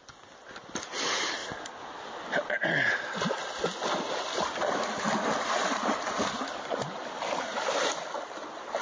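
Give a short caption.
River water flowing and splashing against the bank, with irregular knocks and rustling from a hand-held phone microphone and wind.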